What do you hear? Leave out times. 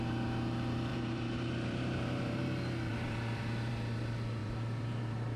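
Yamaha 115 outboard motor running steadily at speed, pushing a boat.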